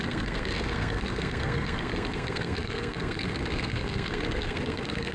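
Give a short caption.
Steady rushing wind noise on the microphone of a bicycle-mounted camera while riding along a wet road.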